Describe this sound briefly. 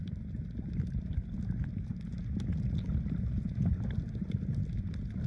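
Muffled underwater sound.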